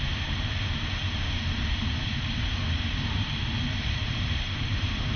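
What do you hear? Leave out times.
Yamaha GP1200R personal watercraft's two-stroke three-cylinder engine running under way.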